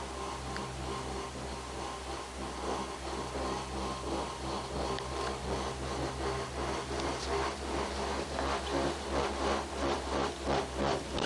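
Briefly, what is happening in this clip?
Genting Skyway gondola cabin riding the cable: a steady hum runs under a rattle of ticks.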